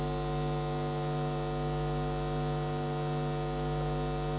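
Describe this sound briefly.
Steady electrical mains hum with many even overtones.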